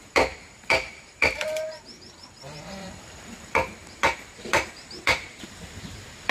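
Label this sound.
wood striking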